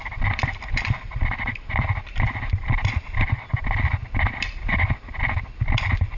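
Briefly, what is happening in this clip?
Footsteps of a paintball player moving fast over grass and dirt, picked up by a camera he carries, as an uneven run of thuds with jostling gear and a few sharp clicks.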